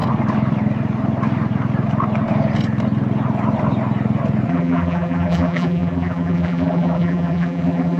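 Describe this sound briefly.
Petrol engine of a 7¼-inch-gauge petrol-hydraulic miniature locomotive running steadily as the train travels along the line, with a few sharp clicks from the running gear on the track.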